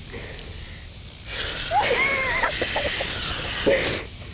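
Water from a garden hose spraying out in a hissing, splattering rush for about two and a half seconds, with a girl's high voice over it.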